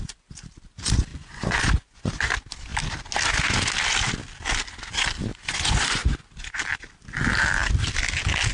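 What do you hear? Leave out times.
Taro leaf stalks being cut through near the base with hand shears and pulled away: a string of irregular snips and crunches, with rustling of the big leaves and the dry straw mulch.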